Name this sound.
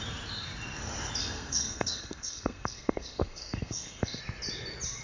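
songbird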